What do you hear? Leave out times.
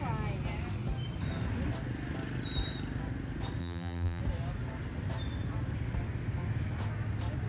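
Street traffic running steadily.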